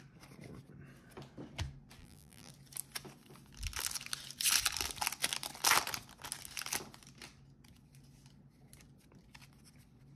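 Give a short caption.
A trading-card pack wrapper being torn open and crinkled.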